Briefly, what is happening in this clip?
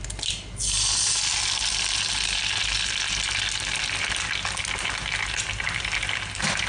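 Julienned vegetables frying in oil in a non-stick frying pan, sizzling and stirred with small clicking taps of the utensil in the pan.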